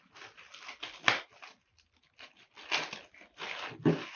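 Clear plastic bag crinkling and rustling in irregular bursts as it is pulled open and a folded shirt is worked out of it.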